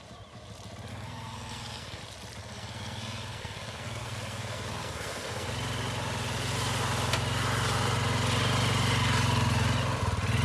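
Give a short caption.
Motorcycle engine running steadily, growing gradually louder through the stretch. The engine is the Hero Karizma R's single-cylinder engine.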